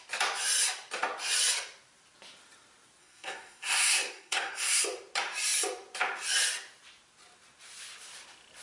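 Hand-held steel card scraper pulled in short strokes over a dried finish coat on plywood, each stroke a dry rasping scrape. The strokes come in two quick runs, then give way to softer rubbing for the last few seconds.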